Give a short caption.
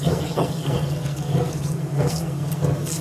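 Water poured from a plastic jug into a half-full plastic drum, splashing in a few pours.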